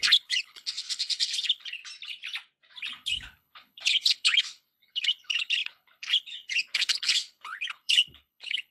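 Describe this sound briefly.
Several pet budgerigars chirping and chattering in short bursts.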